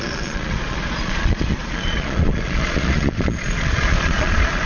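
Military Humvees' diesel engines running as the trucks drive up and pull alongside. The engine sound is steady, with a few short knocks around the middle.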